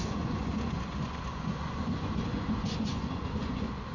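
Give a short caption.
A slow-moving oversize freight train worked by DD51 diesel-hydraulic locomotives passing, with a low diesel rumble and a steady whine.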